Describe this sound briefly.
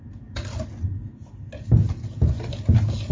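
Wire balloon whisk scraping and clinking against a stainless steel mixing bowl as it stirs thick chocolate brownie batter, in irregular strokes.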